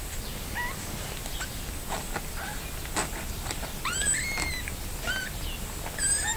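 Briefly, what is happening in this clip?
Young kittens squeaking and mewing faintly: a scattered series of short, high, chirping cries, some rising and some falling in pitch, with a few soft clicks among them.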